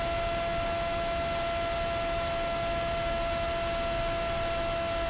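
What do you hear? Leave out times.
Emax RS2205 brushless motor and propeller on a Z-84 flying wing, heard as a steady whine over air rush in flight.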